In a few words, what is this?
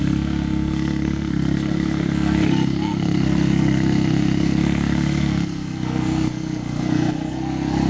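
ATV engine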